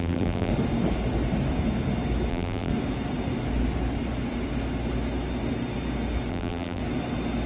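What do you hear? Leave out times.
Interior sound of a SEPTA Route 101 trolley pulling away from a stop and running along the track: a steady rumble of motors and wheels on rail with a faint steady whine.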